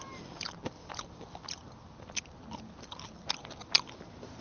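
A person chewing crisp French fries close to the microphone: a string of faint, short crunches and mouth clicks at an uneven pace.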